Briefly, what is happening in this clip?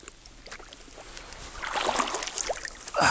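Splashing in shallow water as a hooked common carp is scooped into a landing net, with a few loud, sharp breaths and gasps from the angler.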